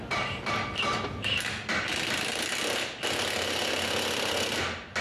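Cordless impact wrench with a 1-inch socket hammering on the Pitman arm nut of a removed steering box. It gives several short blips, then a run of about three seconds, stops briefly, and starts again near the end.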